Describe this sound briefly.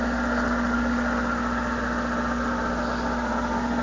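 A 1936 RCA Victor 5T5 tube radio tuned to a shortwave band, giving a steady drone: one constant low hum tone over a hiss of static.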